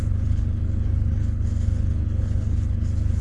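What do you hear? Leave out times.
A diesel engine idling steadily, heard inside a semi-truck cab as a loud, even low drone. A few faint light clicks sit on top of it.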